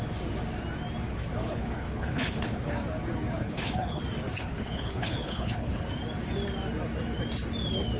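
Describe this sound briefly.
Steady low rumble of fire apparatus engines running at a fire scene, with scattered sharp knocks and bangs and repeated short high chirps that rise and fall.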